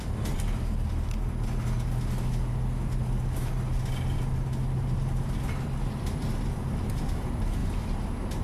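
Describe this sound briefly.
Mitsubishi Fuso Aero Star city bus's turbocharged 12.9-litre 6M70 diesel pulling away and accelerating through the gears of its manual gearbox, heard from inside the bus.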